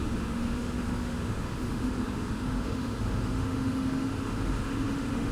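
Heavy diesel truck engine running steadily: a low rumble with a steady hum whose pitch rises a little about one and a half seconds in.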